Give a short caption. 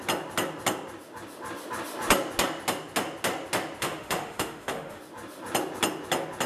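Air power hammer forging red-hot steel in a tong-making jig.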